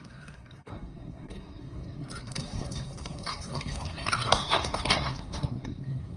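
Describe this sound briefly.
Dog biting and chewing raw meat (chicken breast and gizzards).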